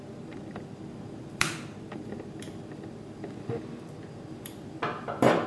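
Fly-tying scissors and small metal tools clinking on the tying bench: one sharp metallic clack about one and a half seconds in, a few light ticks, and a short clatter near the end.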